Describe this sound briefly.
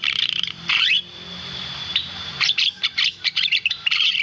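Javan myna (jalak kebo) singing vigorously: long runs of rapid harsh chattering and clicking notes mixed with short squawks, broken by brief pauses, over a faint steady high tone.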